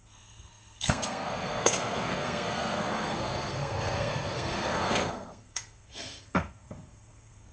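Handheld gas torch on a yellow fuel cylinder lit with a sharp click, then a steady loud hiss of the flame for about four seconds before it is shut off. A few separate knocks follow.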